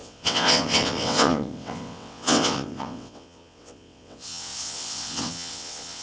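Clattering of kitchen handling for about two and a half seconds, then, after a short quiet gap, a steady hiss of hot vegetable oil beginning to sizzle in a cast-iron frying pan.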